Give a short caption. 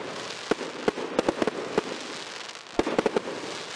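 Fireworks display: aerial shells bursting overhead in a rapid, irregular barrage of sharp bangs, with a continuous crackling hiss between them.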